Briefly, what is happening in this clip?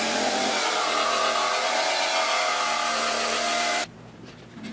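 Air-powered sander fitted with a metal shrinking disc, run in repeated bursts against the steel door skin to heat and shrink its high spots.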